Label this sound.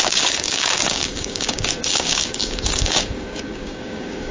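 card pack wrapper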